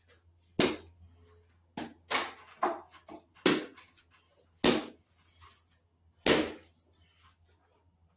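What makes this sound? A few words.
boxing moves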